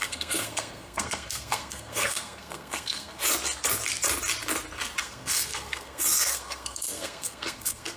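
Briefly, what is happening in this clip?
A person eating close to the microphone: biting and wet chewing of braised pork, bok choy and rice, with frequent sharp clicks of chopsticks against a ceramic bowl. The clicks and bites come in several louder spells.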